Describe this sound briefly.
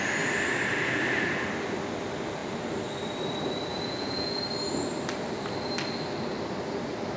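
Sydney Trains electric train moving past at the platform.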